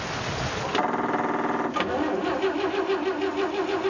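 Gasoline straight-six engine of a 1940s Chevrolet truck being cranked over by its starter in a steady, fast rhythm without firing. A sharp click comes about two seconds in. The owners find no spark and suspect a bad ignition coil.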